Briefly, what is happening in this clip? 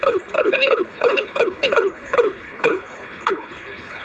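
Watercock calling.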